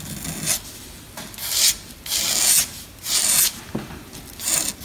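A pen nib scratching across drawing paper in a series of short ink strokes, each lasting under a second, with brief pauses between them.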